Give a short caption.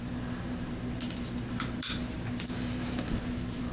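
Scattered light clicks and taps of a screwdriver and the steel mounting bracket of a Roland GK-3 guitar pickup being handled and fitted.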